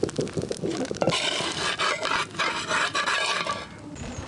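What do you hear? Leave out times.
Metal spatula scraping against a clay odu pan to work a cooked odupale (sponge dosa) loose.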